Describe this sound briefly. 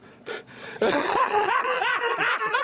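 Men laughing loudly and heartily.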